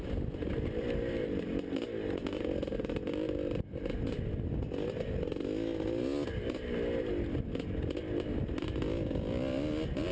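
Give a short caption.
1981 Husqvarna 430 two-stroke single-cylinder motocross engine under race load, its pitch rising and falling again and again as the rider opens and closes the throttle through turns and straights, with wind noise over the helmet-mounted microphone.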